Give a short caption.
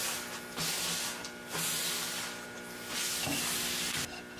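Wooden tabletop being sanded by hand between varnish coats.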